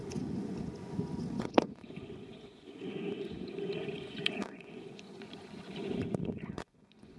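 Muffled underwater water noise picked up by a submerged camera: a low churning wash with a few sharp clicks, the loudest about one and a half seconds in. The sound drops away about six and a half seconds in and cuts off to silence about a second later.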